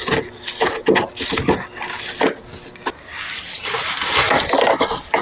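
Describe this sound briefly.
A new fuel filter canister being handled and fitted into its clamp bracket under a car.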